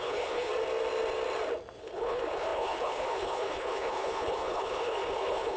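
Electric drive motor and gearing of a radio-controlled MAN TGA 6x6 scale truck whining steadily as it drives through mud, dropping away briefly about one and a half seconds in and again near the end.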